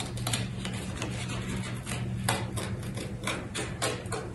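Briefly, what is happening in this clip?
Scissors snipping through thin cereal-box cardboard.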